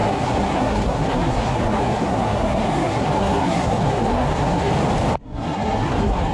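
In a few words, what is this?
whitewater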